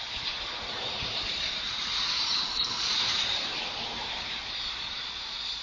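A car driving slowly through standing floodwater, its tyres swishing through the water. The noise swells to its loudest about halfway through, then eases off.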